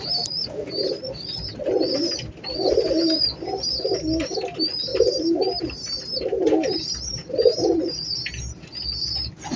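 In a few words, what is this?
pigeon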